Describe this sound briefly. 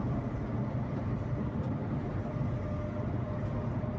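Steady engine drone and road noise of a sleeper coach, heard from inside the cab while it drives.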